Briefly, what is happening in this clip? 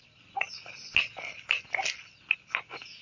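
Soaked almonds being crushed with a round stone pounded into a stone mortar.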